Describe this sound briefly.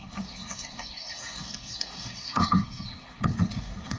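Metal clicks and knocks as a tungsten ring is pushed off a lathe mandrel with a metal rod. Three sharp knocks stand out.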